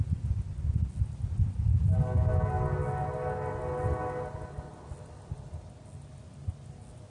Soundscapes > Urban
Distant Train
A train bellowing in the distance. Some natural sounds can be heard as well. Recorded in southern Ohio.